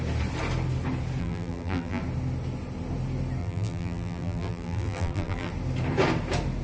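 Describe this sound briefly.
JCB backhoe loader's diesel engine running steadily under load as it digs.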